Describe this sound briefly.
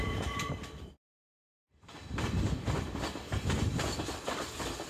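Passenger train running, heard from an open carriage window: wheels clattering over the rail joints over a low rumble.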